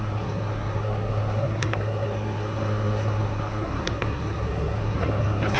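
Steady low mechanical hum with a few faint light clicks, cutting off abruptly just before the end.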